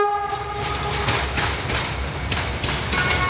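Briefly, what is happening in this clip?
GM-engined EGM diesel-electric locomotive approaching at the head of a passenger train, its diesel rumble growing steadily louder.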